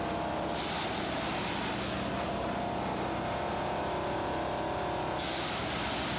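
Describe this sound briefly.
Railway ballast-tamping machine working.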